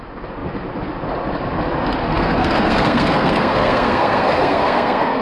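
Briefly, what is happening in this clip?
LMS Black Five 4-6-0 steam locomotive and its coaches passing on the rails.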